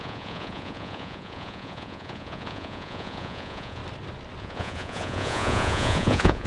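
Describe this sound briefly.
Heavy rain falling steadily.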